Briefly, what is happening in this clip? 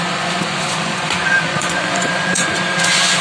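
A few sharp scissor snips cutting through plastic bubble wrap.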